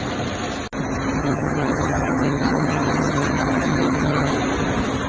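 Narrow-fabric weaving looms running, a loud, steady, dense mechanical clatter. It breaks off for an instant about half a second in, then resumes with a steady hum added.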